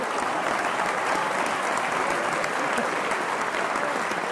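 Applause: a crowd clapping, a dense, steady clatter of many hands.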